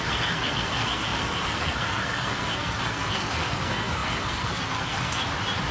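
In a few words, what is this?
sizzling wok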